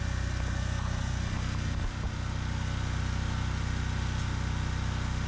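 DuroMax XP4850EH portable generator's single-cylinder engine running steadily on propane, a loud, even engine drone.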